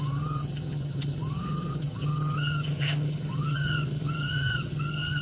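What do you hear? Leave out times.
Baby macaque crying: short, repeated rising-and-falling calls, often in quick runs of three or four, the distress cries of an infant on its own. Behind them run a steady high hiss and a low steady hum.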